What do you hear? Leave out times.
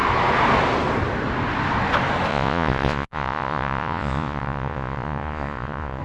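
Wind buffeting the microphone of a moving bicycle's camera.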